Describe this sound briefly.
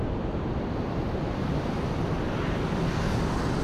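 First-generation Toyota Tundra V8 pickup driving.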